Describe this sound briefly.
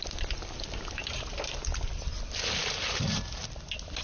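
Hot oil crackling in a kadai as egg pakoras deep-fry, with scattered small pops and clicks.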